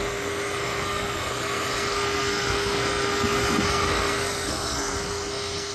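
Vacuum running steadily with a constant droning tone, sucking live yellow jackets through a hose into a clear collection jar.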